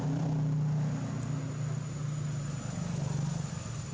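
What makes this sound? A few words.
vehicle engine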